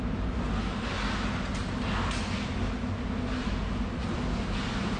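Steady low machine drone, with a hiss that swells and fades a few times over it.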